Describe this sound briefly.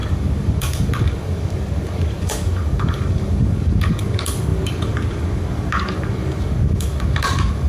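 Irregular small plastic clicks and taps as the batteries and battery compartment of a TV remote in a silicone cover are handled, with a low steady rumble underneath.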